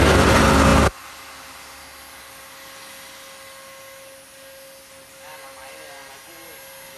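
XL-1325 CNC router milling an aluminium composite panel: a loud, even cutting noise that stops suddenly about half a second in. After that only a faint steady hum remains.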